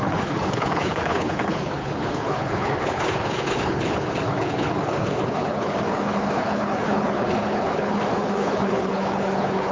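Sunwin city bus under way, heard from inside the cabin: steady running noise from the engine and tyres on the road, with a low engine hum that grows clearer in the second half.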